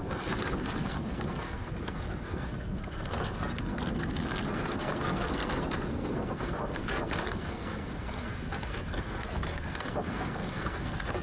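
Wind rushing over the microphone of a mountain bike riding fast down a dry dirt trail, with tyre noise and many small clicks and rattles from the bike over rough ground.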